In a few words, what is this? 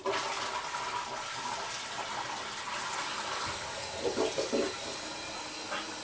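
handheld appliance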